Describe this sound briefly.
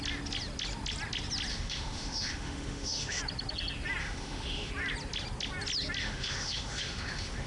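Wild birds chirping and trilling, many calls overlapping in fast runs of short high notes. Underneath is a low steady hum.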